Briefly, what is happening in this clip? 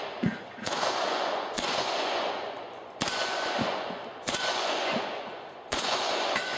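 Handgun fired in a long string during a practical shooting stage.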